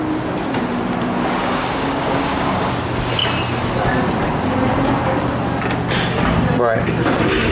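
Coffee shop room noise: a steady low hum under a constant wash of background noise and indistinct voices.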